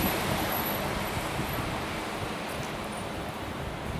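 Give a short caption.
A city bus passing close by.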